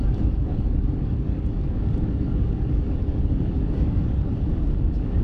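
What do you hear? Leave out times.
Cabin noise inside an Airbus A320 on its approach to land: the jet engines and airflow make a loud, steady, even rumble that stays unchanged throughout.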